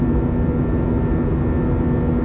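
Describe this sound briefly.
Airliner cabin noise: a steady, loud rumble of engines and rushing air with a constant drone, unchanging throughout.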